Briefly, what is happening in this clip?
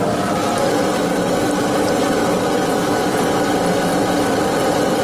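Fish deep-frying in a two-basket propane fryer: the oil bubbling and sizzling steadily, with a steady hum underneath.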